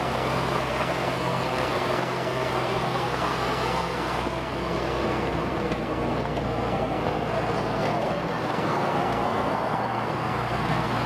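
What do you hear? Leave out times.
John Deere 4240 tractor's turbocharged six-cylinder diesel engine running at a steady, even speed as the tractor drives slowly.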